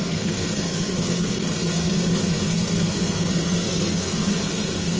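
Narrow-gauge steam locomotive standing with a steady hiss of escaping steam, a low hum beneath it.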